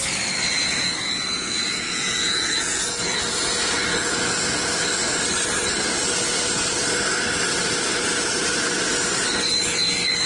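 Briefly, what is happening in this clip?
Vacuum cleaner running steadily while its nozzle sucks gunk out of a car's rain wells. A steady whine and a high whistle shift in pitch now and then, and the noise dips briefly a few times.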